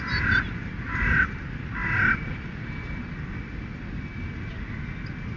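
A crow cawing three times, each call about a second apart, over a steady low background rumble.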